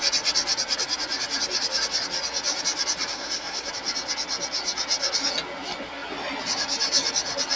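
Colored pencil shading back and forth on paper in quick, even scratching strokes, about six a second. The strokes pause for about a second past the middle, resume briefly, then stop shortly before the end.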